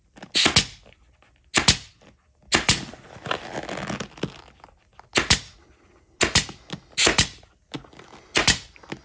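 Pneumatic upholstery stapler firing staples one at a time through vinyl into a plastic ATV seat pan: about eight sharp shots at uneven intervals of roughly a second.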